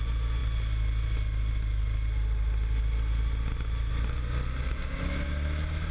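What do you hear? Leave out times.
Vehicle engine climbing a mountain road, its pitch rising and falling again and again as it pulls through the bends, over a heavy, steady low rumble.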